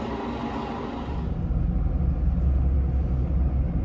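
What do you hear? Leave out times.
A steady hum.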